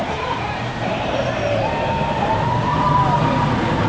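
Vekoma junior roller coaster train running along its steel track and passing overhead: a rumble that grows louder as it nears, with a high wavering tone from about two seconds in.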